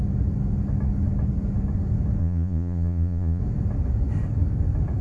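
Container ship under way: a steady low rumble from its engine and hull vibration, with a constant hum running through it.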